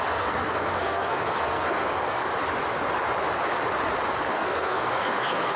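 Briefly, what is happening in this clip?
Steady, unbroken high-pitched insect drone over a faint outdoor hiss.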